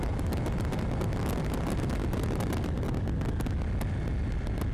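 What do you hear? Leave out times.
Moto Morini motorcycle engine idling.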